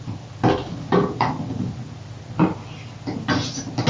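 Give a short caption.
A sharpening stone on a guide rod scraping along the edge of a long steel knife blade in quick back-and-forth strokes. The strokes come in two runs with a pause between, where there are only a few lighter clicks.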